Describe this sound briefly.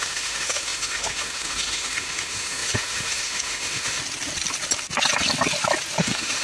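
Starch-coated chicken pieces sizzling steadily in hot oil in a nonstick frying pan. A fork and a wooden spoon click and scrape against the pan a few times as the pieces are turned.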